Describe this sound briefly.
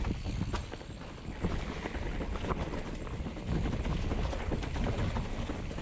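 Mountain bike riding a rough dirt singletrack, heard from an action camera on the bike or rider: a constant clatter of tyres, chain and frame over roots and stones, with irregular sharp knocks.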